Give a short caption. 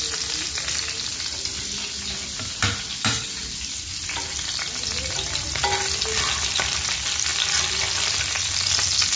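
Sardines (buthai) shallow-frying in hot oil in a pan, giving a steady sizzle, while a plastic slotted spatula scrapes under and turns them.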